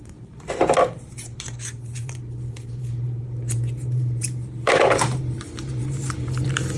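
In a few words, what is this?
scissors, torch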